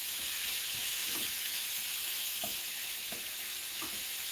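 Minced mutton sizzling in a nonstick frying pan while a wooden spatula stirs and scrapes through it. The steady frying hiss is broken by soft scraping strokes roughly once or twice a second.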